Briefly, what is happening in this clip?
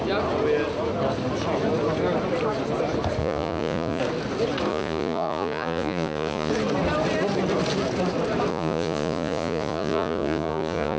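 Crowd of people talking over one another, a steady babble of many indistinct voices.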